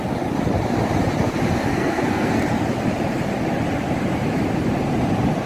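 Rough storm surf breaking on a sandy beach: a steady rush of waves, with wind buffeting the microphone.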